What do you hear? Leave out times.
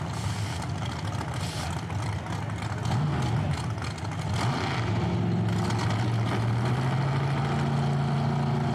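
Two Pro Outlaw 632 drag cars with naturally aspirated big-block V8s rev at the starting line, their pitch climbing.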